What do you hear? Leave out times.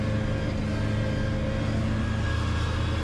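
Valtra N 121 tractor engine running steadily under mowing load, heard from inside the cab.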